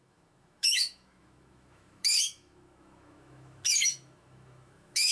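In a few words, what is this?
lovebird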